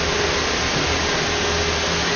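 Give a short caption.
Westinghouse traction freight elevator car travelling up the hoistway: a steady running rumble with a low motor hum.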